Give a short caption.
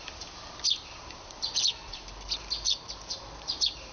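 Eurasian tree sparrow fledgling begging to be fed.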